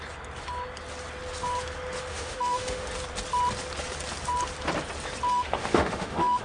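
Patient monitor's pulse beep: a short high beep about once a second, steady in rhythm. A few sharp knocks and clatters join in the second half.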